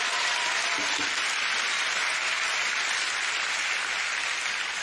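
A large church congregation applauding, an even wash of many hands clapping that slowly dies away.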